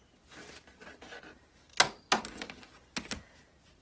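Rotary cutter scraping through quilting fabric against an acrylic ruler on a cutting mat, with several sharp clicks and knocks as the ruler and cutter are handled, the loudest about two seconds in. The blade is dull enough that the quilter says it is time to replace it.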